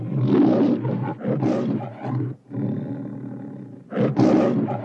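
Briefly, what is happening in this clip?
The MGM studio logo's lion roaring several times.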